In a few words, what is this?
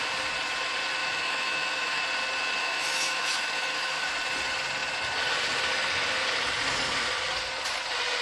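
boring mill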